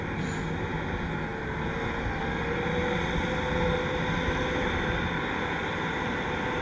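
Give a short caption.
Kubota M6040SU tractor's diesel engine running steadily under load while it pulls a rotary tiller through flooded paddy mud.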